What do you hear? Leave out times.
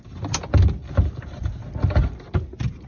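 Irregular knocks, thuds and clatter on the deck of a small fibreglass boat, from fishing gear being handled while a fish is played on a rod, with a low rush of wind and water between the knocks.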